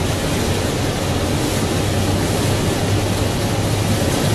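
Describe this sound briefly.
Steady road and wind noise in a 2007 NABI 60-BRT articulated natural-gas bus cruising at speed, with a low, even drone from its Cummins Westport ISL G engine underneath.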